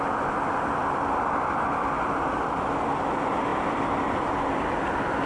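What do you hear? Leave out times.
Steady road traffic noise at a wide intersection, an even hiss of passing cars with a faint constant hum underneath.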